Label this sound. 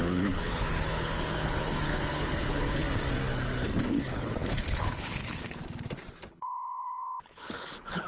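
dirt bike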